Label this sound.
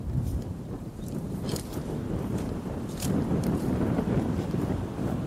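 wind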